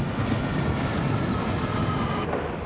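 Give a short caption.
London Overground class 172 Turbostar diesel multiple unit running into the platform with a high whine over the rail noise.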